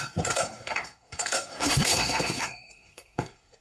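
Hands working the controls on a Predator 212 cc small engine that is not running: irregular clicks and knocks of metal parts, with a louder knock about two seconds in that rings briefly.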